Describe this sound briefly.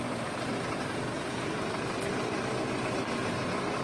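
Truck engine running at a steady pitch.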